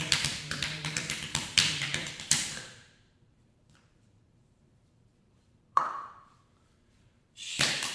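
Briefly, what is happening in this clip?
Body percussion: fingers tapping rapidly on the cheeks and chest in three long runs, over a steady low hummed tone.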